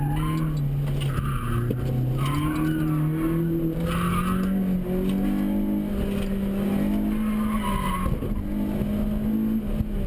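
Acura RSX Type-S's four-cylinder engine revving hard from inside the cabin, its pitch rising and falling with the throttle through the course, with several short tyre squeals as the car is pushed through the corners. Near the end the revs drop as the car slows.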